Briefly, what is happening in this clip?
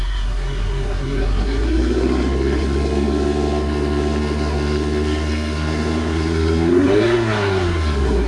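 Honda Civic VTi engine revving through newly fitted aftermarket headers with the catalytic converter removed, a sound check for exhaust leaks.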